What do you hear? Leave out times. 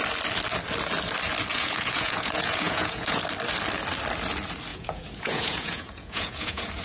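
Plastic compost bag crinkling and rustling as compost is tipped out and shaken onto a polythene liner, with the compost rustling as it falls.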